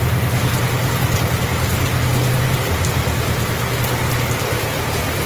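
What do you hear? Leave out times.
Heavy rain coming down while storm runoff gushes across the street and pours into a metal drain grate.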